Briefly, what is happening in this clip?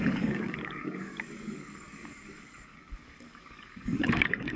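Scuba diver breathing through a regulator underwater.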